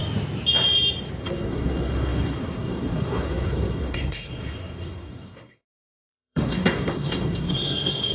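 Glass clinking and ringing, from marble-stoppered soda bottles and glasses being handled, over street market noise. The sound cuts out completely for about a second around two-thirds of the way through.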